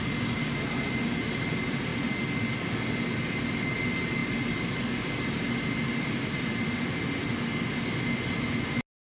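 Steady machinery noise of a welding production line workshop, with a faint high whine held throughout; it cuts off abruptly near the end.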